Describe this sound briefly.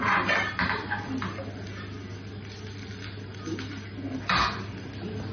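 Long-handled metal spoon knocking and scraping against a small frying pan as the food in it is stirred: a few separate clinks.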